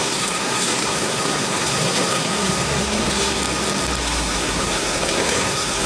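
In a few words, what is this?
welding arc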